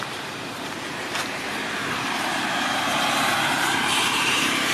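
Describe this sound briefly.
Engine noise of a passing vehicle.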